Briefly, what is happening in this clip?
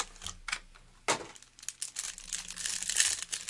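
Plastic shrink-wrap being torn off a mini box of Panini Absolute football cards and crumpled. It makes irregular crackles and clicks of plastic and cardboard.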